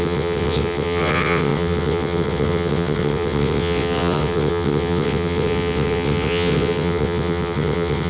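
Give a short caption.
Steady low hum of room background noise, with a few faint brief rustling sounds.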